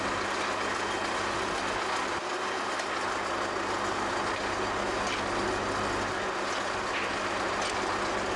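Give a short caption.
BvL vertical feed mixer running steadily as it mixes straw and fodder in its tub, with an engine humming without change underneath.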